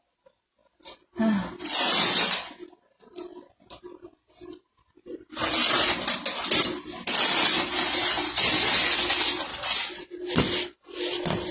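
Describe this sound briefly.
Clattering and rustling of household objects being handled.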